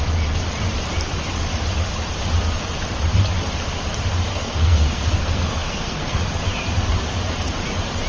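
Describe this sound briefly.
Steady outdoor background hiss like running water, with irregular low rumbling gusts.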